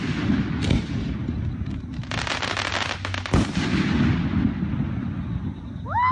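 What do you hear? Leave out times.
Aerial fireworks shells bursting.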